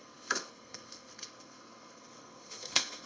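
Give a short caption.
Irregular taps, knocks and scuffs of an 8-week-old kitten with cerebellar hypoplasia bumping and scrabbling about in cardboard boxes, its unsteady movements knocking against the cardboard. About ten separate taps come at uneven intervals.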